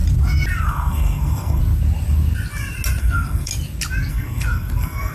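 Eating sounds: a metal spoon clicking a few times against a porridge bowl, under several short animal calls, one about half a second in falling in pitch and a cluster of shorter ones later.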